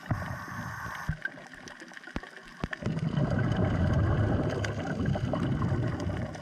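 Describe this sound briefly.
Scuba diver's exhaled regulator bubbles, heard underwater.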